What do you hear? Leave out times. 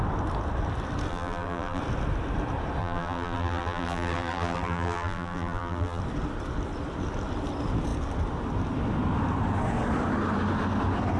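Road traffic passing.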